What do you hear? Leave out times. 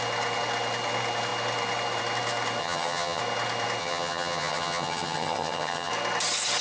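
Drill press running steadily as an 8-40 fillister-screw counterbore cuts the screw-head recesses in a Leupold scope base.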